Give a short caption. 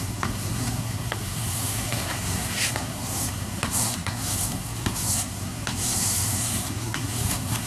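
Chalk on a chalkboard, faint: irregular short taps and scratchy strokes as lines, circles and boxes are drawn, over a steady low hum of the room.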